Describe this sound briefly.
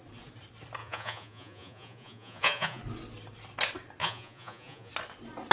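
Wooden rolling pin rolling out dough on a floured stone worktop, with a soft rubbing of dough and about seven sharp, irregular knocks of the wood against the counter.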